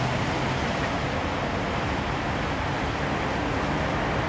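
Steady rushing noise of floodwater running across a street, with cars driving through the water.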